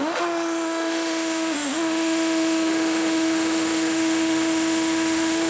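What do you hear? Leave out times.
Toyota Cressida's 2JZ straight-six doing a burnout to heat the rear tyres before a drag run.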